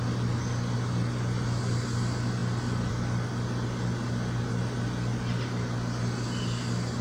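Steady low electrical hum, even in level throughout, with a faint hiss behind it.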